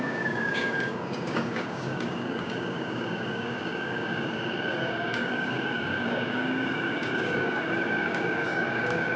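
Inside an E233-7000-series electric multiple unit's motor car as it pulls away and accelerates: the inverter and traction motors whine with steady high tones and a lower tone that rises in pitch over the second half, over the rumble of wheels on rail.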